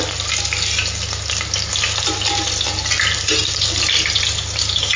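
Boiled eggs sizzling in hot mustard oil in an aluminium pressure cooker, with small pops, while a steel spatula scrapes and clicks against the pot as the eggs are turned to brown on all sides.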